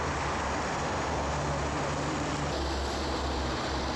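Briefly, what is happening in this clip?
Rubber-tyred Santiago Metro Line 2 trains running through a station: a steady, loud rumble with wavering motor tones and a faint high whine.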